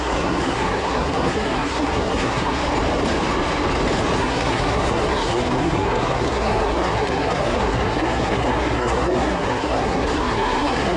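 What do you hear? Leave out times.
Diesel-hauled freight train of tank wagons passing close by.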